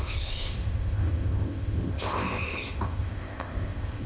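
Standard-size hobby servos driving R2-D2's holographic projector, moving it to a new random position twice. There is a brief whine just after the start and a louder one about two seconds in.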